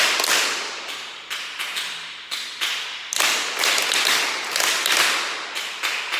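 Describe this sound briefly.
Hands clapping.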